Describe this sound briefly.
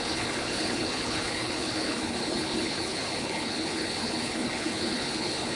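CNC boring mill spindle running a milling cutter through the steel face of a large wheel hub: a steady, continuous metal-cutting noise.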